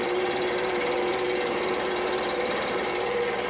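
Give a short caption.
Excalibur scroll saw running with a No. 7 reverse-tooth blade, cutting a circle out of a block of wood.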